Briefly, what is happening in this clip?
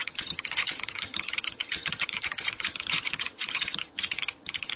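Typing sound test on a Keychron C3 Pro mechanical keyboard with red linear switches: fast, continuous keystrokes with a few brief pauses.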